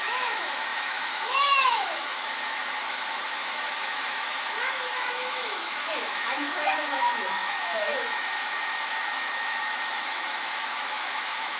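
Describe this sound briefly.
Hand-held hair dryer blowing steadily, a rush of air with a steady high whine through it.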